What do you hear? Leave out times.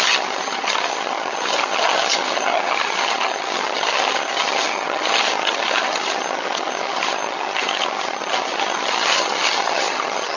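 Soft rustling and scraping of nylon tent fabric and tarp, with scattered small knocks, as the damp tent floor is wiped dry by hand. A faint steady hum runs underneath.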